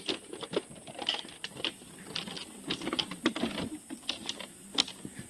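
Footsteps on a walkway of loose bamboo slats over wooden planks: an irregular run of sharp clicks and clacks, a few per second, that stops near the end.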